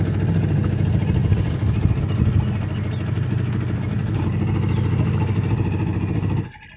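Small outboard motor running steadily, pushing a boat through the water; the sound drops away abruptly about six and a half seconds in.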